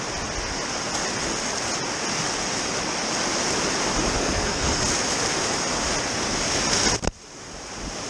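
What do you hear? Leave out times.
River rapids rushing steadily, close up, as a whitewater kayak runs them.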